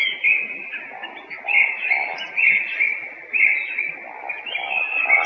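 Eurasian woodcock calling, short calls repeated about once a second, with a few brief high squeaks among them.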